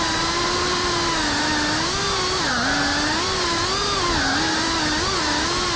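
FPV racing quadcopter's electric motors and propellers whining, the pitch holding steady at first and then rising and falling repeatedly as the throttle changes.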